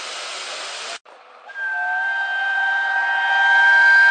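Steady hiss of steam from LNER A1 Pacific 60163 Tornado; after a cut about a second in, the approaching locomotive's steam whistle sounds one long, loud blast of several notes at once.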